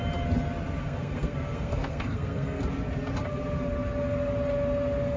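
Tractor running steadily, heard from inside the cab, with a steady whine that slowly drops a little in pitch and a few light knocks.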